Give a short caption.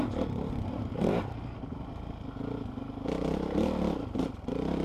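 Dirt bike engine heard from the rider's helmet camera, revving hard and easing off again and again as the bike is ridden over rough, muddy ground. Short knocks and clatter sound throughout as the bike hits bumps and ruts.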